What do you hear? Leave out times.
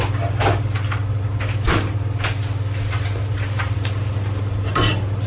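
Kitchen handling noises: a series of separate knocks and clunks as things are moved and set down on the counter.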